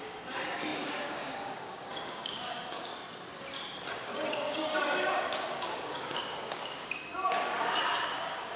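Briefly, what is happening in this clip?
Doubles badminton rallies in a large, echoing hall: repeated sharp pops of rackets striking the shuttlecock, with shoes squeaking on the court surface in short clusters.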